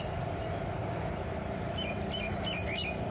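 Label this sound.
insects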